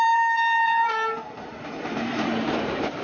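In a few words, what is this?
passenger train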